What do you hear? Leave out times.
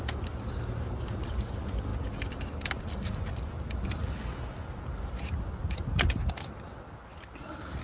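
Scattered small metallic clicks and scrapes of pliers working at a fuel injector's retaining clip on the fuel rail.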